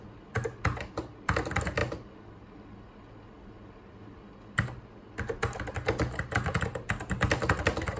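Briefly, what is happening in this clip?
Fast, continuous typing on a vintage mechanical Apple keyboard: a rapid, uneven stream of key strikes.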